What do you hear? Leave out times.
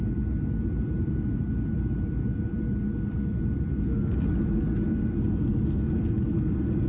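Steady roar of a Boeing 737 airliner in flight, heard inside the cabin: engine and airflow noise, deep and even.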